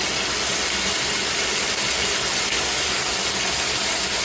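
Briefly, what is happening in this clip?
Chicken thigh frying in a stainless steel pan.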